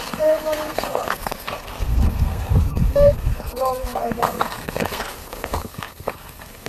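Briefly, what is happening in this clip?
Outdoor bush ambience.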